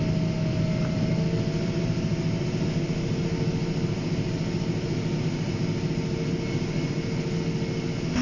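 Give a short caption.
John Deere tractor engine running steadily while towing a peanut combine.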